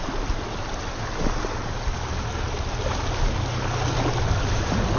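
River current rushing and splashing over a shallow, rocky riffle close by, as a steady wash of noise with a low rumble underneath.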